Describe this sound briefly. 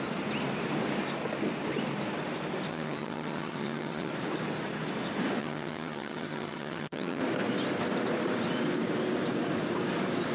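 Outdoor ambience.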